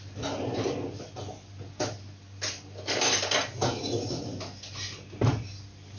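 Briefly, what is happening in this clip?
Scattered light knocks and clicks over a steady low hum.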